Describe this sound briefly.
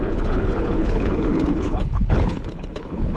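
Mountain bike ridden along a rough, stony trail: tyres crunching and rattling over rocks and gravel, with the bike clattering and wind rumbling on the microphone.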